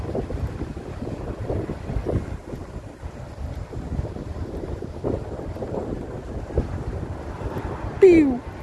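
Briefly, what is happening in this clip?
Pedestrian crossing signal chirping.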